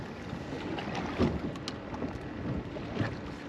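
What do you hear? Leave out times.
Wind buffeting the microphone over a small drifting boat, with water sloshing and occasional sharp knocks from handling on deck.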